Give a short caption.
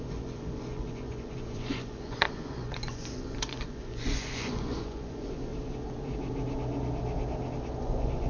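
Coloured pencil scratching across paper in short, uneven shading strokes.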